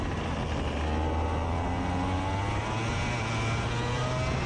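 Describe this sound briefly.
Racing kart engine heard from the driver's seat, revving up and down through the laps: the pitch climbs on the straights and drops off into the corners, over a steady rush of noise.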